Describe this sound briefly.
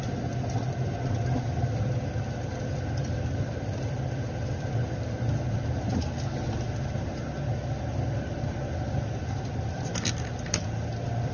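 A car driving, with a steady low engine and road rumble.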